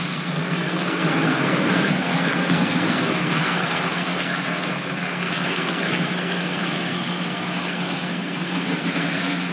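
Athearn model locomotive pulling a string of freight cars around an oval of track: a steady rolling noise of wheels on the rails over a constant low hum.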